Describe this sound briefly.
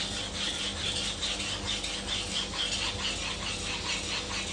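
Global 24 cm steel kitchen knife being sharpened by hand on a whetstone.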